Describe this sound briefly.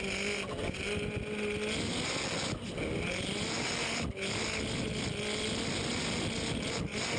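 Toyota Starlet drift car's engine revving hard, its pitch climbing and dropping again and again through the corners, with tyres squealing in spells and wind on the microphone.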